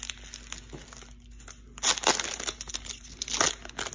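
Foil wrapper of a Pokémon TCG Celebrations booster pack being torn open and crinkled by hand, faint at first and crackling louder from about halfway through.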